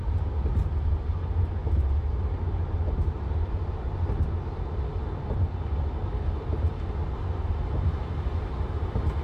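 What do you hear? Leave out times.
Steady low rumble of a car driving at freeway speed, heard from inside the cabin: road and tyre noise with engine drone.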